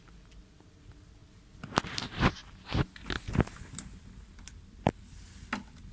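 Handling noise: about one and a half seconds in, a dense run of crackly clicks and knocks, followed by a few single sharp clicks, as a hand and the recording device move against the plastic toilet seat.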